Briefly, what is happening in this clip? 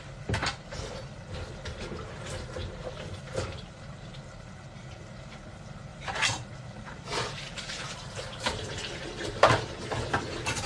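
Kitchen work at a counter: scattered knocks and short clatters of utensils and dishes, a few of them sharp, over a steady low hum.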